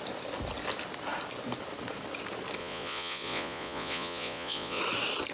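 People eating hotpot: soft chewing and mouth clicks, with two short slurps of soup or noodles, one about two and a half seconds in and one near the end, and a sharp click just before the second.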